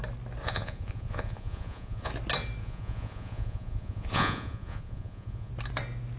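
Pneumatic ram of a grease impact test rig striking a steel anvil once with a loud metallic clang about four seconds in, squeezing the grease sample out from between ram and anvil in a pound-out test. Light metal clicks and knocks come before it as the shielded anvil is set in place, with another click near the end, over a steady low hum.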